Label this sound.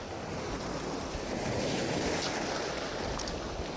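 waves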